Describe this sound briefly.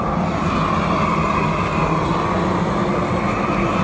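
Propane roofing torch burning steadily, a constant rushing flame noise whose pitch wavers slowly as the torch is swept over ice on stone pavers.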